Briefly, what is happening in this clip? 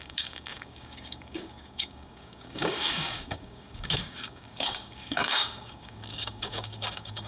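Rusty Swiss Army knife being handled on a wooden bench: scattered metal clicks, clinks and a few sharp knocks as its corroded blades and tools move.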